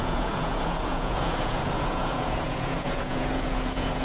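Steady background noise with a constant low hum. A few faint short high-pitched chirps come about a second in and again near the end.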